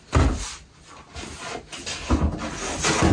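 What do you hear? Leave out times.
Dough being worked by hand on a wooden bakery table.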